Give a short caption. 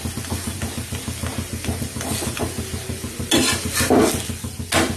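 Flat steel spatula pressing and scraping a ghee-roasted millet flatbread on a hot tawa, with a faint sizzle.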